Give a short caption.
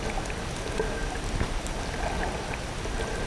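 Muffled underwater sound as picked up by a camera just below the surface.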